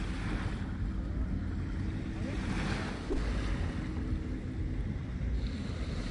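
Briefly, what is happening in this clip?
Small waves washing onto a sandy shore.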